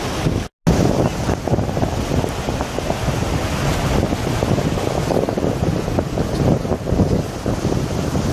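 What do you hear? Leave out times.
Wind buffeting the microphone over shallow surf washing up the beach, with splashing as a small child wades and crawls through ankle-deep water.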